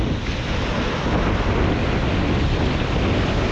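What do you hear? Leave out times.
Surf washing steadily onto a beach, with wind buffeting the microphone and adding a low rumble.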